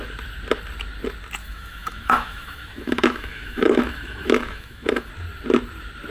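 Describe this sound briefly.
Teeth nibbling and biting at the edge of a hard, pinkish block, close on a clip-on microphone.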